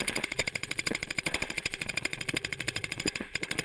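Paintball marker firing in a rapid, even stream of about a dozen shots a second, with a brief break about three and a half seconds in.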